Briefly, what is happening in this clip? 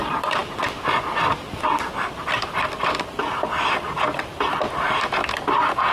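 Drawknife shaving the edge of a pine board clamped in a shaving horse: repeated short scraping strokes of steel on wood.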